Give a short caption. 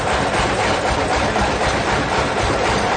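Sawmill machinery running steadily with a continuous rattling clatter.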